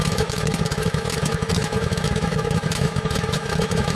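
Frog Prince firework fountain burning, heard faintly: a steady rush of spraying sparks with many irregular crackling pops.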